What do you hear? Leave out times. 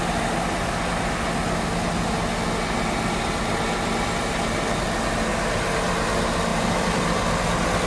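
Schwing S 65 SX truck-mounted concrete pump running steadily.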